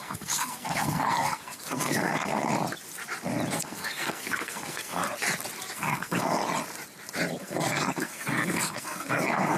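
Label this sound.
dog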